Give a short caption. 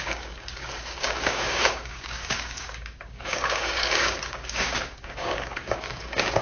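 Crumpled tissue paper rustling and crinkling in several bursts as it is handled inside a handbag.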